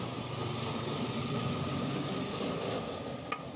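A motor or engine running with a steady drone, easing off slightly near the end.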